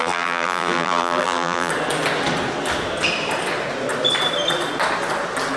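Table tennis ball clicking off bats and tables in quick strikes, echoing in a large sports hall, with voices in the background.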